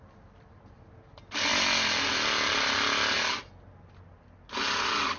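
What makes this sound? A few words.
power tool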